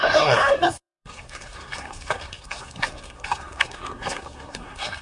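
A person's loud voice for about the first second. After a short break, a golden retriever puppy splashes about with its muzzle in a bucket of water, making an uneven run of small splashes.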